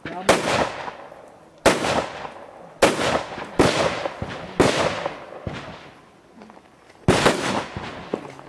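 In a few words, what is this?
rifle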